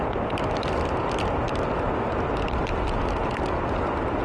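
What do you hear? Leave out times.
Outdoor ambience during heavy snowfall: a steady low rumble and hiss with scattered faint ticks.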